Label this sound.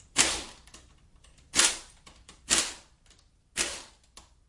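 air ratchet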